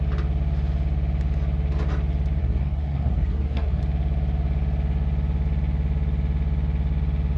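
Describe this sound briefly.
Mini excavator engine running steadily while its bucket drags and lifts steel form beams.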